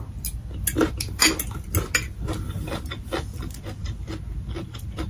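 Metal fork clicking and scraping against a bowl while eating: a series of light taps, the sharpest about a second in. Fainter small clicks follow as a glass perfume bottle is handled.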